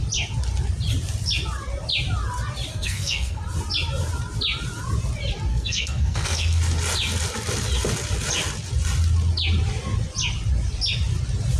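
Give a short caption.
Small birds chirping.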